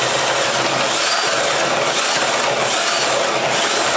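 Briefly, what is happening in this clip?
Cordless drill with a spade bit boring into wood.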